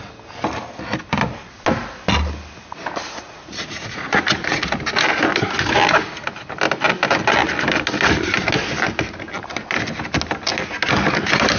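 Plastic dashboard trim and wiring connectors being worked by hand: a few sharp clicks at first, then a longer stretch of close-up rubbing, rattling and clicking of plastic parts.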